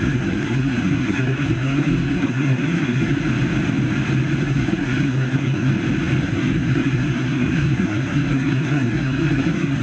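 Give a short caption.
Piper PA28-161 Warrior II light aircraft in flight: its four-cylinder Lycoming engine and propeller drone steadily with rushing air, picked up by a camera mounted outside on the wing.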